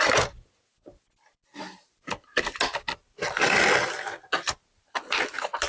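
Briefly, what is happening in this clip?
Packaging being torn open and handled during an unboxing: irregular bursts of tearing and crinkling with a few sharp clicks, broken by short silent gaps.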